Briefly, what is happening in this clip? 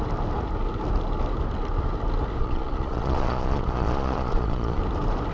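Wind rushing over a bike-mounted camera's microphone, mixed with the rumble of bicycle tyres on pavement.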